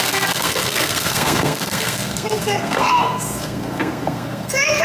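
Young children's voices and play noises: short high-pitched calls about two and a half seconds in and again near the end, after a brief rustling noise at the start.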